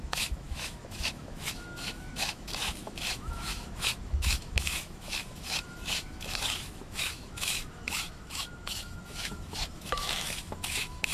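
Dried homemade arrowroot flour being worked by hand, crumbled and sifted, with rhythmic dry rubbing and scraping strokes at about three a second.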